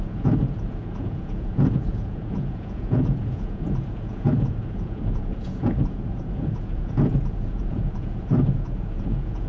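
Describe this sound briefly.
Windshield wipers of an Acura MDX sweeping in rain.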